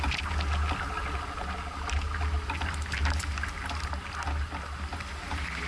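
Strong wind buffeting the microphone on a sailboat's deck in heavy weather, a loud, unsteady low rumble over the rush of wind and sea, with irregular sharp crackles.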